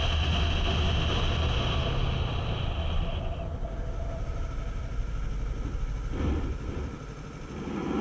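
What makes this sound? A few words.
motorcycle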